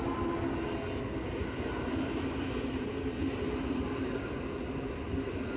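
Steady hum of a stationary 223 series electric train's onboard equipment, heard in the driver's cab while it stands at a platform, with a few steady low tones over an even background noise.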